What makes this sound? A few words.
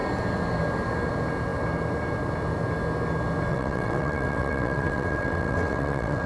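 train horn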